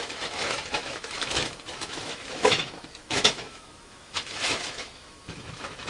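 Plastic bags of model-kit parts crinkling and rustling as they are handled, in several separate handfuls with short pauses between them.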